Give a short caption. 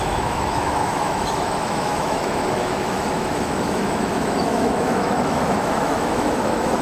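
Boeing 777-300ER's twin GE90 turbofan engines heard from below as the airliner passes overhead on approach with its landing gear down: a loud, steady jet rumble.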